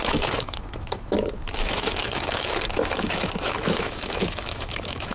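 Clear plastic bag crinkling and rustling as hands open it and rummage through the accessory parts inside, with one sharper click about two and a half seconds in.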